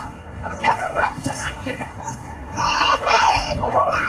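Several people's voices talking over one another, some of them high-pitched, with a louder burst of voices near the end.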